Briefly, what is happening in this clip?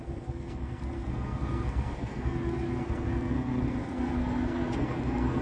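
Heavy diesel trucks idling close by: a steady low rumble with a droning hum.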